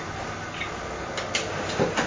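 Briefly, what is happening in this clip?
A few faint, scattered clicks and taps.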